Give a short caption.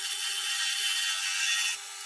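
Wood lathe running with a steady hum while a hand-held turning tool cuts a celery wood pen blank.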